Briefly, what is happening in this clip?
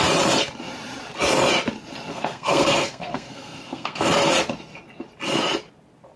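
A person slurping instant ramen noodles off chopsticks: a run of short, airy sucks, over a dozen in quick succession.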